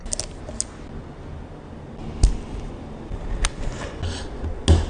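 Sharp metallic clicks and taps of small watchmaker's tools against a steel watch case and bracelet, as the bracelet is detached and the case back is worked open. About half a dozen separate clicks, the loudest about two and a half seconds in.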